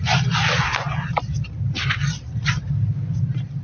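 Handfuls of dry, powdery red dirt scooped and let fall in a basin, in a few short hissing pours, with small crumbly clicks. A steady low rumble runs underneath.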